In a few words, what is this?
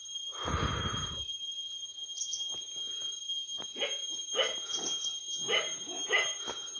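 dog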